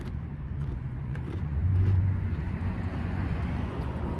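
Chewing a crunchy Smith's chilli potato chip, with a couple of short crunches near the start and about one and a half seconds in. Under it a low steady rumble swells about two seconds in and then eases.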